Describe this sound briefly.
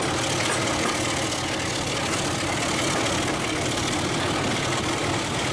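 Diesel locomotive engine running steadily at idle, an even low drone with no revving.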